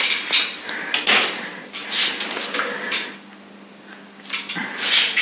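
Rustling and handling sounds of hands on a freshly taped gauze boxing hand wrap as the fist is closed and held, with one sharp knock about a second in.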